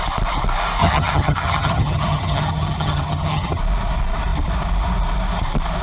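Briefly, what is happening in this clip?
Water rushing and splashing along the hull of a QK Tasman Express sea kayak under way, with wind rumbling on the action-camera microphone.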